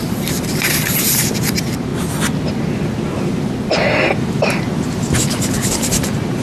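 A single cough about three and a half seconds in, over faint scratching of pencils writing on paper in a small, quiet room.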